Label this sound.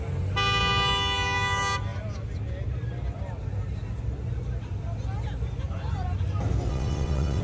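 car horn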